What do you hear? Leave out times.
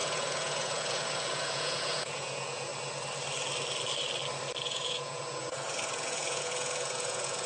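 An electric sliding compound miter saw starts up and cuts through pine boards in short bursts, its motor winding down with a falling whine after each cut.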